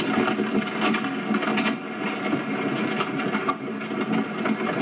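Horse-drawn carriage on the move: a steady, dense rolling rumble with irregular clattering knocks through it.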